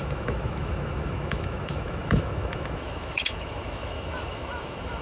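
Firewood crackling in a campfire stand: scattered sharp pops over a low steady noise. About halfway through it gives way to quieter open-air ambience with one short, sharp double click.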